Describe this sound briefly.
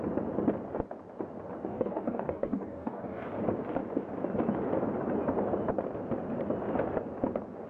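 Many fireworks and firecrackers going off at once: a continuous crackling din with sharp bangs and cracks all through.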